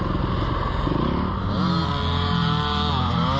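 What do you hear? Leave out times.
Dirt bike engines running close.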